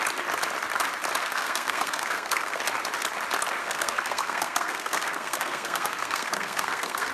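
A roomful of people applauding: dense, continuous hand-clapping that holds steady throughout.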